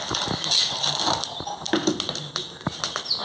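Wood fire burning between concrete blocks, crackling with irregular sharp pops, while a metal cooking pot is set down over the flames with a few knocks.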